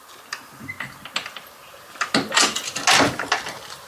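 Metal catches on a horsebox's rear door being unfastened: a few light clicks, then a cluster of louder clanks and rattles from just past two seconds in, the loudest about three seconds in.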